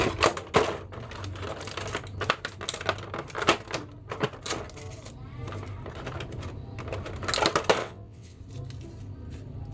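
Thin clear plastic blister tray clicking and crackling as toy action figures are handled and pulled out of it, with irregular clicks and a louder burst of crackling about seven and a half seconds in.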